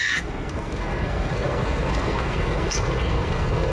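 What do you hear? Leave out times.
Splash-pad water jets splashing onto wet pavement, a steady low rush.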